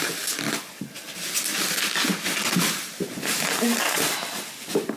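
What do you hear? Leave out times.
A cardboard box and its packing being handled: irregular rustling and scraping with many sharp crinkles and taps.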